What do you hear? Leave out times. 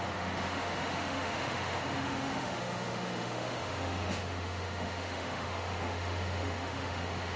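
Steam-hauled passenger train rolling slowly into the platform, a steady rumble of coach wheels on the rails with a low hum beneath.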